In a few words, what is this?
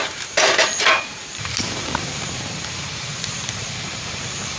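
firewood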